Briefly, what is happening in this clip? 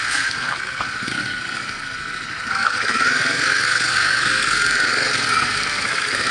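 Trials motorcycle engine running under constantly changing throttle, its pitch rising and falling, with scattered knocks from the bike over rough ground.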